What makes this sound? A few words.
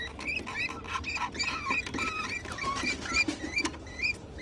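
budgie chick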